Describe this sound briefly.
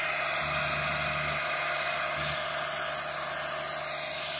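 A tractor-mounted two-drum mower driven from the tractor's PTO, running with the tractor's engine while cutting tall grass. It makes a steady mechanical whine.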